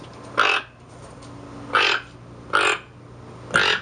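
Toco toucan croaking its alert call: four short croaks about a second apart, the warning it gives the flock when it senses danger.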